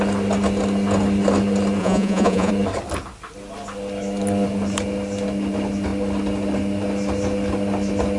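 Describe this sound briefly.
Hoover Nextra front-loading washing machine in its wash phase, its drum motor turning a wet load of towels with a steady hum and the patter of the tumbling, dripping load.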